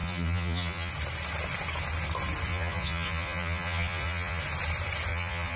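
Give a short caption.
Washed fenugreek leaves and potato pieces frying in hot mustard oil in a kadhai: a steady sizzle, the wet leaves spitting in the oil, over a steady low hum.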